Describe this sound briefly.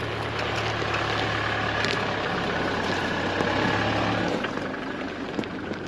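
Toyota Hilux four-wheel drive crawling past at low speed on a dirt track, its engine running steadily under light load along with tyre noise on the dirt.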